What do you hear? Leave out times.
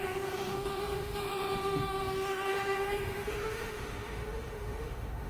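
Parrot Bebop quadcopter's brushless motors and propellers hovering with a steady, high buzzing whine.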